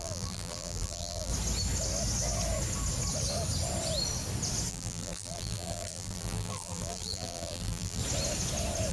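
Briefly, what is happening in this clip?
Wild birds calling.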